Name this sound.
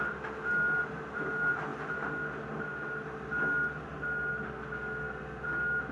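backhoe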